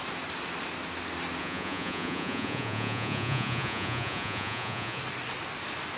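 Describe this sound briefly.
Steady rain falling on the street and leaves, an even hiss.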